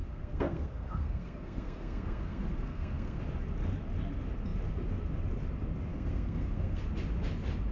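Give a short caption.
7 line subway train pulling out of the station, heard from inside the car.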